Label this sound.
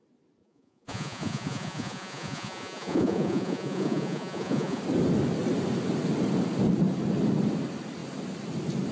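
thunderstorm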